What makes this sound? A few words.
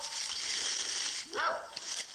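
dog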